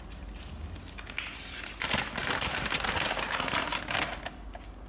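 A folded paper instruction leaflet being handled and unfolded, crinkling and rustling for about two and a half seconds in the middle, after a single sharp click.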